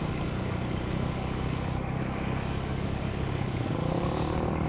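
Motor vehicle engine running while moving down a street, with wind rushing past. About four seconds in, the engine pitch rises as it speeds up.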